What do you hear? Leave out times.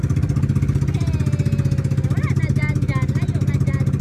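Engine of a motorized outrigger boat (bangka) running steadily under way, a constant low drone.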